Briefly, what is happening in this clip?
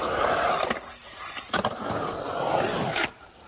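Skateboard wheels rolling on the concrete of a skatepark bowl, the rumble swelling and fading as the rider carves, with a few sharp clacks of the board.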